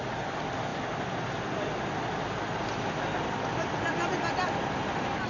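Steady traffic noise, with road vehicles such as trucks and buses running and passing at a busy crossing.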